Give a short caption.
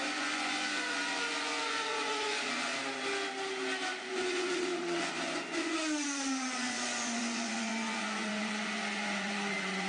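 Small 1950s Budworth gas-turbine (jet) engine running with a loud, steady whine whose pitch slowly falls.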